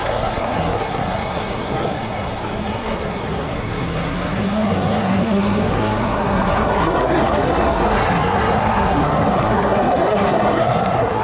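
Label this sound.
fire engine siren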